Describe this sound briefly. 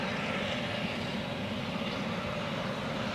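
Claas Jaguar 970 self-propelled forage harvester running steadily under load while chopping triticale for whole-crop silage, its engine drone mixed with the tractor hauling the trailer alongside.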